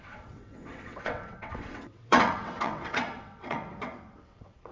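A 22mm open-end wrench clinking against the hex of a wideband oxygen sensor as the sensor is threaded into its exhaust-pipe bung: a few irregular light metal clicks, the loudest about two seconds in.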